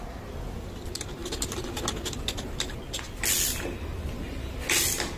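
Small socket ratchet wrench clicking in quick runs as the bolt holding the left crank arm onto the bottom-bracket axle is tightened, with two louder brief scraping noises about three and four and a half seconds in.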